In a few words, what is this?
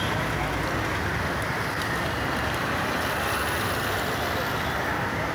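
traffic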